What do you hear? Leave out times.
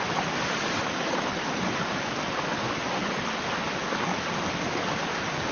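Steady rush of a stream flowing over rocks.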